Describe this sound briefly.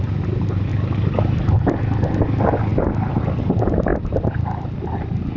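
Motorcycle engine running steadily with heavy wind noise buffeting the microphone, with many short crackles and knocks over it.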